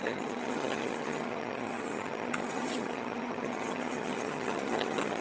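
Wire whisk beating thick besan (gram-flour) batter in a stainless steel bowl: wet squishing with light clicks of the whisk against the bowl, the clicks coming more often near the end. A steady low hum runs underneath.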